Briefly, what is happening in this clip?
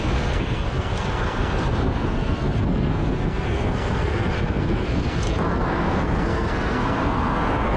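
Wind rushing over the camera microphone of a road bike ridden at around 40 to 50 km/h, mixed with steady road noise from the motor traffic alongside.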